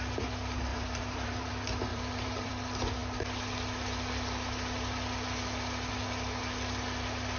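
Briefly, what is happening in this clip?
Stir-fry of egg tofu and minced pork sizzling steadily in a pan over a steady low hum, with a few sharp clicks of the spatula against the pan.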